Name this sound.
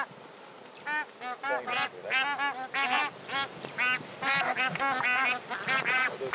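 goose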